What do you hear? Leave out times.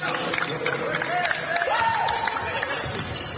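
Basketball game sounds on a hardwood court: the ball bouncing as it is dribbled up the floor, with scattered short knocks from play and voices on the court.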